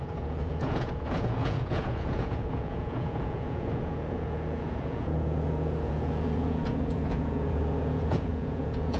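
Farm machine engine running steadily, a little louder from about halfway through, with scattered clanks and knocks.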